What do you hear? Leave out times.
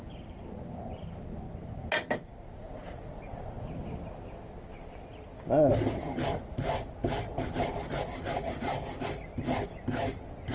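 Hand hammer flattening the hot file steel of a fire striker on an anvil.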